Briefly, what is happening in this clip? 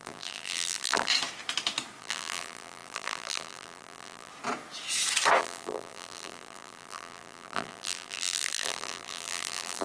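Pages of a hardcover photobook being turned by hand.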